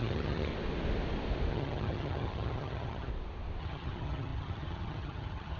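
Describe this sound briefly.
Sea surf washing onto a shingle beach, mixed with wind buffeting the microphone: a steady rushing noise with a strong low rumble underneath.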